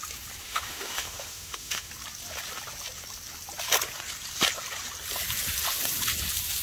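Baby elephant rolling and wallowing in a mud puddle: wet sloshing and squelching with scattered splashes, two sharper slaps about three and a half and four and a half seconds in.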